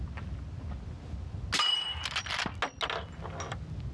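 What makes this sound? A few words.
rifle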